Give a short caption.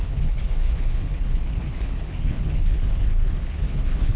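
Car cabin noise while driving through heavy rain: a loud, steady low rumble of road and engine noise with rain on the car.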